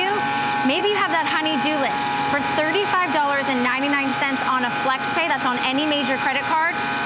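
Kärcher Follow Me 1800 PSI electric pressure washer running steadily, its motor whine under the hiss of the spray inside a clear plastic column, with people talking over it.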